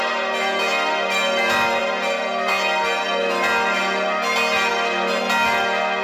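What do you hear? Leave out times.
Full peal of five swinging church bells ringing together, heard close up from inside the belfry, with their strokes overlapping steadily. Four are 1962 Friedrich Wilhelm Schilling bells tuned g', b', c'' and d''; the fifth is a 1772 Mathias Stapf bell on e-flat''.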